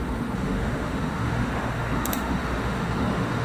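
Low steady background hum with a single faint click at the start and a quick double click about two seconds in, from a computer's pointer button being clicked in a file window.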